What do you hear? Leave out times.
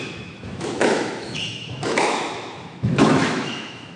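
Squash rally.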